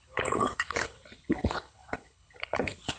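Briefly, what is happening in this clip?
A man gulping and swallowing a drink from a glass jar close to the microphones, a string of short wet swallows.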